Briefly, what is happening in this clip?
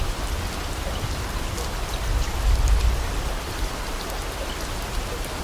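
Steady rain.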